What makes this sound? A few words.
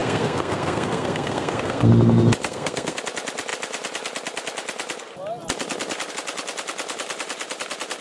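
machine gun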